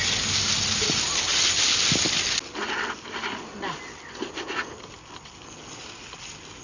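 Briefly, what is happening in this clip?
KitKat chocolate wafer bars snapped and crumbled by gloved hands onto a steel plate: scattered small crisp cracks over a steady crackle and plastic-glove rustle.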